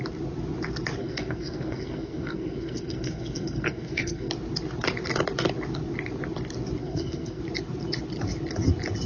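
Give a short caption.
Cat eating from a ceramic bowl: quiet chewing with scattered short clicks.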